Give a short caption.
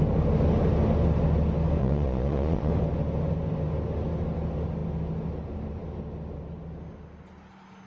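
Cummins L9 diesel engine of a New Flyer XD40 city bus running under way, heard from inside the cabin as a loud, steady hum.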